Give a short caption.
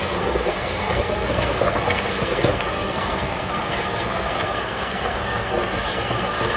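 LMS Stanier Mogul 2-6-0 steam locomotive moving slowly as a light engine. It gives a steady low rumble with scattered light clicks and clanks.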